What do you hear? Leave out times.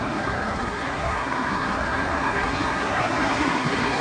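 Fire engine's siren wailing.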